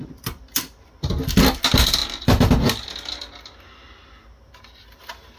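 Plastic clicks and clattering knocks from hands handling an opened mini PC's plastic case and motherboard. A few sharp clicks at first, a louder run of knocks and clatter from about one to two and a half seconds in, then faint rustling.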